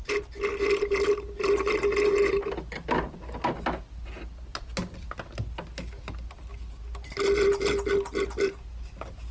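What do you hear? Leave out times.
Fluid being drawn out of a car's power steering reservoir through a thin tube.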